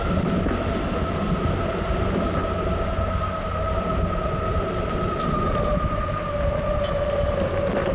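Metroboard electric skateboard's drive motor whining at a nearly steady pitch, over the low rumble of its wheels rolling on concrete, with a few sharp clicks.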